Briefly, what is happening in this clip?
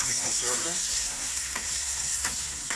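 Meat frying on a flat-top griddle, sizzling steadily, with metal utensils scraping and clicking against the griddle surface.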